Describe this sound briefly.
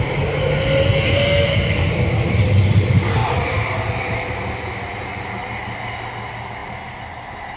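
London Overground Class 710 electric multiple unit pulling out of the station and accelerating away, its motors whining over the rumble of the wheels.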